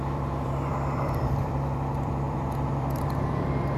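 Fire engine running its pump to supply a charged hose line: a steady low engine drone that holds even throughout.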